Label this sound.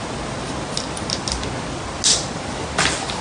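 Lego bricks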